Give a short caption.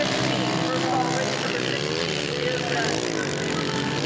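Several 110cc auto-clutch youth dirt bikes racing, their engines revving up and down at different pitches.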